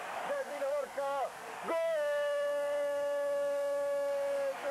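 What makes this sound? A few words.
commentator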